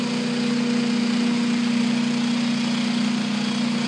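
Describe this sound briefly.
Small petrol engine of a walk-behind leaf blower running at a steady speed.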